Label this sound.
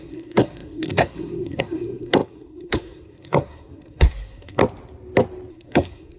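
knife chopping wood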